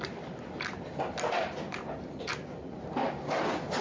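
Lavender jiggly slime being pressed on a table and then folded and stretched by hand, giving a string of short, irregular clicks and squishes that grow louder, the loudest near the end.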